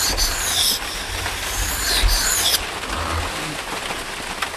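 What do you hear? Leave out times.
Steel knife blade scraped back and forth on a wet sharpening stone.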